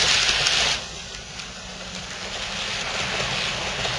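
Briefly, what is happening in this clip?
HO and N scale model trains running on the layout: a steady hissing rush of small electric motors and metal wheels on the rails.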